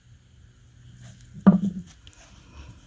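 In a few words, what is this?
knife disassembly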